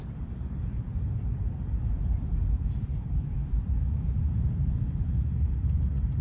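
A steady low outdoor rumble that grows a little louder over the first couple of seconds, with a brief click at the start.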